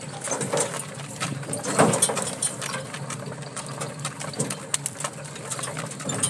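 Horse-drawn cart under way on a stony dirt track: the horse's hooves striking the ground while the cart's wheels, shafts and harness rattle and creak in a stream of irregular knocks and clicks. One louder thump comes about one and a half seconds in.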